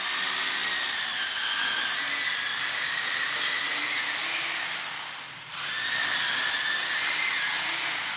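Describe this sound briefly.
Electric power drill boring into the concrete floor at the base plate of a two-post car lift column, running in four long spells with a steady high whine, stopping briefly between them.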